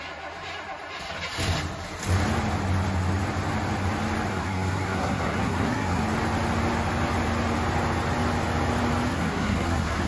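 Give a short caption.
1979 Pontiac Firebird's carbureted V8 cold-started on a freshly fitted distributor and new MSD spark plug wires.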